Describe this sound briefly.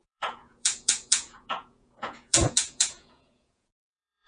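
A metal pressure cooker pot knocking and scraping on a gas stove's grate as it is shifted off the burner and set back down.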